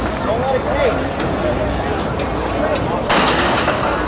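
Starting pistol fired once, a sudden sharp crack about three seconds in that signals the start of a sprint race. Spectators' voices are heard around it.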